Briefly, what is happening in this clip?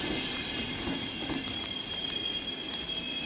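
Passenger coaches of an express train hauled by an EP09 electric locomotive rolling past close by. The wheels run on the rails with a thin, high squeal and a few sharp clicks over rail joints.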